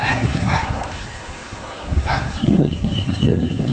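Indistinct men's voices close by, with knocks in the middle and a steady high tone through the second half.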